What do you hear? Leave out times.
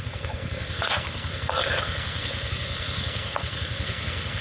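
Duck and vegetables sizzling in a metal wok over a wood fire, with a metal spatula scraping and clinking against the pan as they are stirred.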